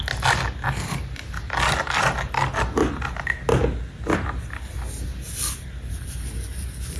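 Potassium chloride solution being stirred by hand in a plastic tub, making irregular scraping and rubbing noises with soft clicks against the tub and the electrodes.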